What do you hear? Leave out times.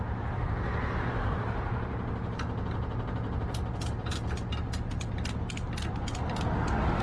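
Ratchet strap being cranked tight around an axle on a tow truck's wheel-lift.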